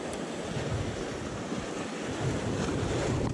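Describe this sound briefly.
Sea surf washing and breaking against concrete breakwater blocks, with wind buffeting the microphone.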